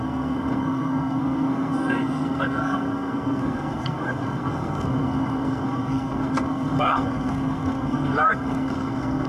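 Inside a car cabin at road speed: a steady engine drone and tyre and road noise, with the drone easing off for about a second midway. Two short bursts of a man's voice come near the end, the second the loudest sound.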